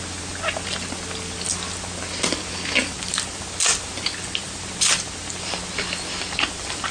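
A person chewing hamburger crumbs, with lip smacks and finger licking giving a few sharp clicks; the loudest comes about three and a half seconds in. A faint steady low hum runs underneath.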